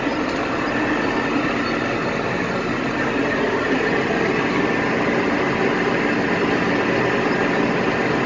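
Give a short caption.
Off-road dump truck's diesel engine running steadily, heard from inside the cab, with a steady high whine over the drone.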